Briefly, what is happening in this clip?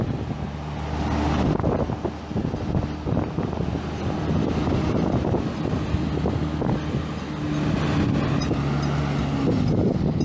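Cummins ISB 5.9-litre inline-six turbo diesel in a Ford F800 truck, running at a steady speed. Wind is buffeting the microphone.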